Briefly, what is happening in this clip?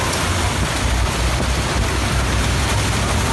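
Steady typhoon rain falling on corrugated metal roofs and a wet street, with the low rumble of vehicles passing below. A few brief high chirps cut through.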